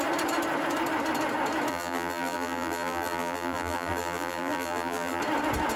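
1972 John Deere 4320's six-cylinder turbo diesel running steadily with a freshly rebuilt injection pump fitted. The sound starts suddenly and cuts off abruptly near the end.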